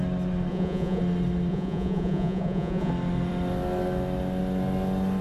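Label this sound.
car engine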